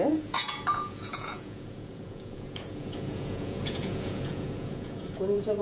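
A steel spoon clinking against stainless-steel kitchen vessels: a quick run of sharp clinks with brief metallic ringing about half a second in, then a few lighter taps.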